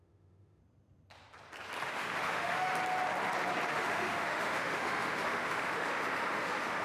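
Audience applause breaks out suddenly about a second in, after a short near-silence following the end of an a cappella choir piece, and keeps going steadily.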